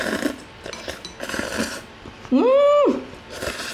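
Somen noodles being slurped off chopsticks in three short hissing slurps. A short hummed vocal sound, rising in pitch then held, comes about two and a half seconds in and is the loudest thing.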